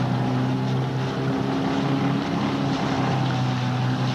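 Outboard motor of a coaching launch running steadily while under way, a constant engine hum over a steady hiss.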